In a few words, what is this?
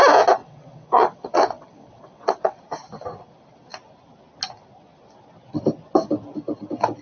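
balloon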